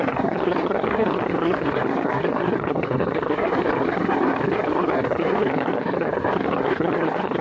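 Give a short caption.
Arno Silence Force 40 cm (VF40) fan running at maximum speed, a steady, even rush of air from its blades, strong enough to drive an anemometer to about 44 km/h.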